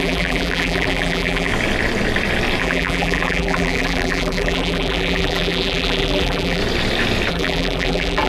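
Flour-dredged buttermilk chicken nuggets deep-frying in hot oil: a steady, fine crackling sizzle. The sizzle is quieter than at its loudest, the sign that the chicken is cooked and ready.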